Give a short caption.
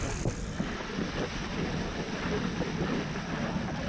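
Wind rushing over an action-camera microphone on a downhill ski run, with skis hissing over snow.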